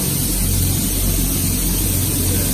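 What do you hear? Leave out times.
Disinfectant fogger machines running, a steady hiss of spraying mist over a low hum.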